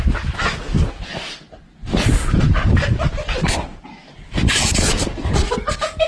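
Jostling bumps and rubbing from a GoPro strapped to the back of a Miniature Bull Terrier running zoomies, mixed with the dog's panting. There are two brief lulls, about one and a half seconds in and again past the middle.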